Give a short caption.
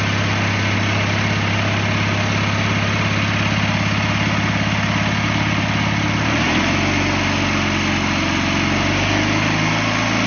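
Small engine running steadily.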